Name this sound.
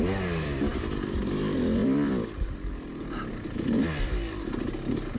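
dirt bike engine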